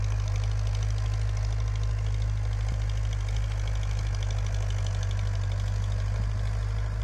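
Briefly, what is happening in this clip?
Farmtrac tractor's diesel engine running steadily under load while pulling a disc harrow.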